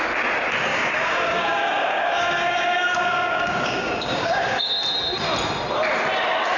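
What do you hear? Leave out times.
Game sounds of indoor basketball in a large, echoing gym: the ball bouncing on the wooden floor, short high sneaker squeaks and players' shouts.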